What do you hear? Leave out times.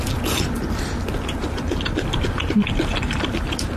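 Crunching and chewing of crispy fried chicken, a close run of crisp, irregular crackles throughout.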